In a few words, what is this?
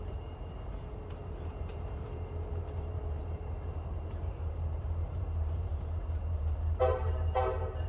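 train horn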